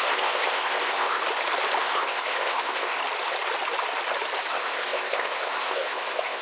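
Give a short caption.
Small woodland stream trickling and splashing over rocks in a little cascade: a steady, unbroken rush of water.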